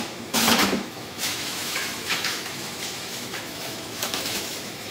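Shredded paper packing rustling as it is pulled out of a box by hand, with one louder burst just under a second in and a few fainter rustles after.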